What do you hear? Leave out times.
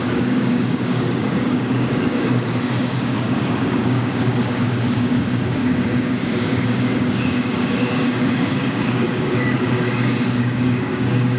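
Double-stack container train's loaded well cars rolling steadily past close by: a loud, continuous rumble of steel wheels on rail.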